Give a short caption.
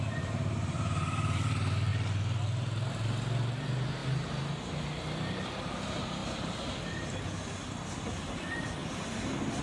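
Rack-railway train on the Monte Generoso line running on the rack.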